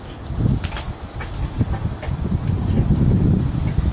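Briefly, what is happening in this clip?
Chunks of mesquite wood being set down one by one onto lit charcoal, giving a scatter of light clicks and knocks of wood on coals.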